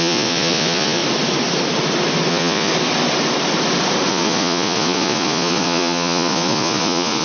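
Boeing 787 Dreamliner's turbofan engines running at taxi power as the airliner rolls slowly: a steady, even rush of jet noise with a faint high whine.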